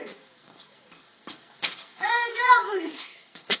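A toddler's high-pitched wordless vocalizing: a short falling sound at the start, then a drawn-out two-part call a bit past two seconds in. A few sharp clicks and knocks fall around it.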